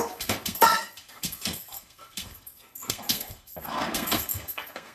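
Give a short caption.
A dog vocalising in short, irregular bursts of whining and grumbling, with several louder stretches.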